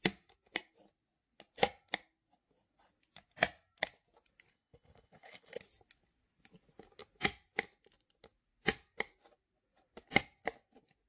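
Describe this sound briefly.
Handheld stapler punching staples into corrugated cardboard.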